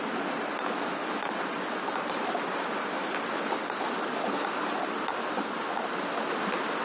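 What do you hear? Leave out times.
Water lapping around a stand-up paddleboard on a calm sea, a steady wash.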